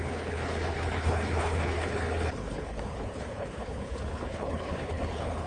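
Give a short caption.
Diesel engines of heavy earthmoving machinery running steadily with a deep, constant hum.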